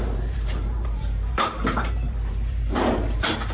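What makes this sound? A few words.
knocking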